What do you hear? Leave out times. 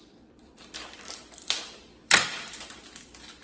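Handling a plastic-wrapped pack of sausages and a kitchen knife over a wooden cutting board.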